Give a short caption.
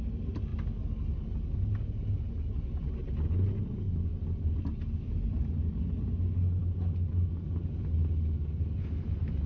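Holden VZ SS Ute's 5.7-litre V8 idling, heard from inside the cabin as a steady low rumble.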